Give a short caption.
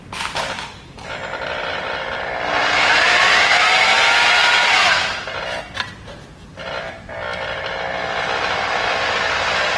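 Half-inch electric drill driving a bead roller, its motor whine speeding up and slowing down as a sheet-metal panel is rolled through the dies.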